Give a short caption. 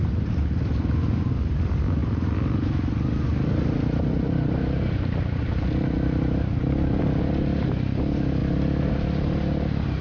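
Yamaha WR155 trail bike's single-cylinder four-stroke engine running as the bike is ridden over a rocky dirt trail, heard from on the bike. The engine note rises and falls repeatedly with the throttle.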